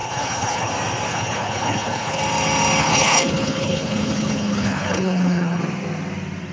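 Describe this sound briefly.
A woodworking power machine running steadily while working walnut.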